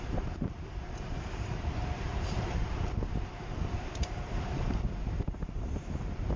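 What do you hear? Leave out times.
Wind rushing over the microphone of a mountain bike ridden fast on a paved road, with tyre rumble and scattered clicks and knocks from the bike.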